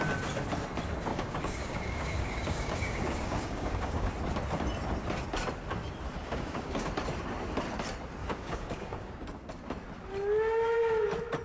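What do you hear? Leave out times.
Steam whistle of WW&F No. 9, a two-foot-gauge steam locomotive, blowing long, long, short, long, the grade-crossing signal, each blast sliding up to pitch as it starts.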